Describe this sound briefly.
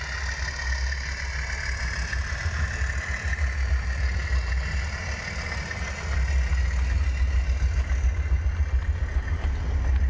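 OO gauge model train, a Class 37 diesel locomotive hauling coaches, running along the track.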